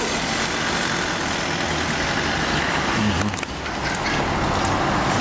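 Road traffic on a paved town street: a motor vehicle driving by, a steady rushing noise that dips briefly about three and a half seconds in, with voices over it.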